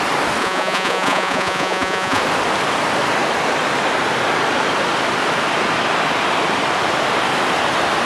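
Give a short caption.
Steady rushing of a waterfall, an even roar of falling water without change.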